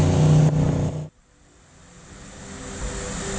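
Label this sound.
jet boat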